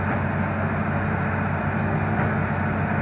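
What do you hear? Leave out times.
Hitachi Zaxis 200 hydraulic excavator's diesel engine running steadily as the machine moves and digs. A higher whine comes and goes over the engine's low drone.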